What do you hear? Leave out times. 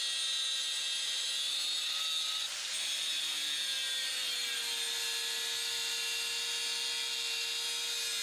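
A few light clicks and knocks.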